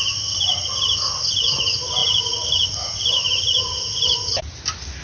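Crickets chirping in short repeated trills over a steady high-pitched whine, stopping suddenly about four and a half seconds in.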